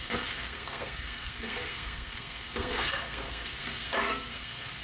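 Chicken fried rice sizzling on a hot flat-top griddle while two metal spatulas scrape and clack across the steel plate, mixing it. There are several short scrapes, and a sharp spatula strike about four seconds in is the loudest.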